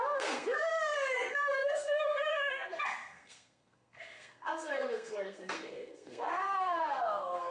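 A woman's high-pitched squeals and wordless cries in a small room, with one sharp snap about half a second in: the crack of a chiropractic neck adjustment.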